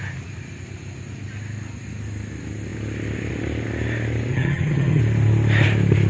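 An engine running steadily with a low hum, growing louder over the last few seconds, with one sharp click shortly before the end.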